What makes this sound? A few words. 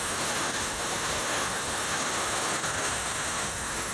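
stream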